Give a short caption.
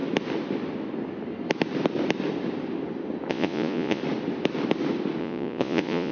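Aerial fireworks bursting in a rapid string of bangs over a steady rumble.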